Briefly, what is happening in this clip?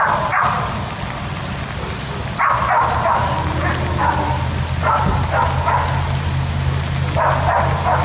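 A dog barking from a distance in quick runs of two to four barks, five runs in all, over a steady low hum.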